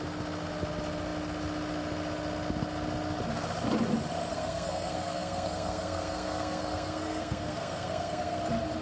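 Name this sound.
track loader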